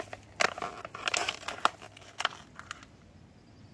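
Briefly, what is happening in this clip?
Thin plastic drink bottle crinkling and crackling as it is gripped and cut with scissors.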